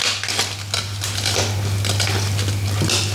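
Plastic tongs clicking against a plastic tray while a rice dumpling's leaf wrapper crinkles as it is peeled back and a piece is lifted, with one sharper click a little after two and a half seconds in. A steady low hum runs underneath.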